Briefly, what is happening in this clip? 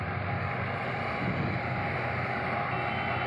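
Sugar cane harvester running steadily as it cuts cane: a constant engine drone with a steady high whine held throughout.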